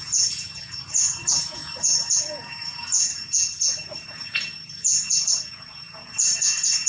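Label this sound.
chirping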